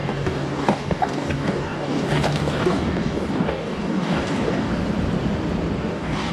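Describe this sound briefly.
Kayak on the river: steady rushing water and wind noise.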